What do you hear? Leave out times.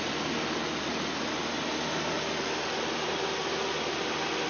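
A 1960s four-seat light airplane's piston engine and propeller, heard inside the cabin in flight.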